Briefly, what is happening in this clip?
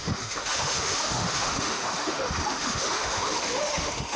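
Seawater washing and splashing among concrete breakwater tetrapods, coming in surges.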